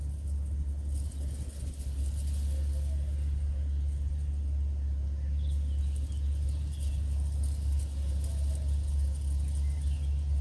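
A steady low rumble with a few faint, short high chirps about halfway through and again near the end.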